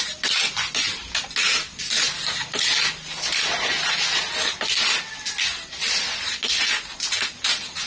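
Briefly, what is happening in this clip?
Metal spatula scraping and clinking against a wok while krupuk crackers are stirred as they fry, in irregular strokes of varying loudness.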